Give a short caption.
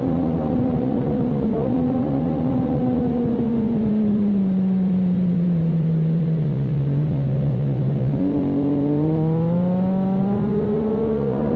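Motorcycle engine at track speed with wind rush on an onboard camera.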